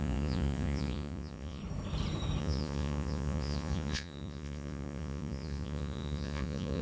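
A steady low rumble runs under a bird's repeated short high chirps. A single sharp click comes about halfway through, and a brief voice sounds near the end.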